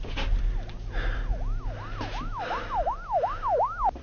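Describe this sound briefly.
A faint yelping siren.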